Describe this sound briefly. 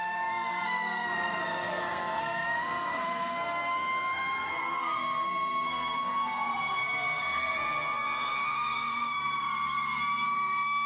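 Sirens of several antique fire engines wailing together as they pass.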